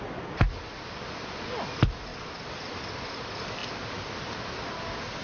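A steady rush of river water, with two sharp knocks, about a second and one and a half seconds in, of a blade chopping into an upright log, and a few lighter knocks and clicks near the end.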